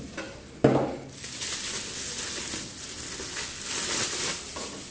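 Bubble wrap crinkling and rustling as it is handled and pulled off a boxed solar LED wall light, with a sharper rustle about a second in.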